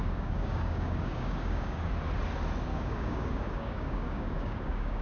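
Busy city-street traffic: road vehicles running past with a steady low rumble.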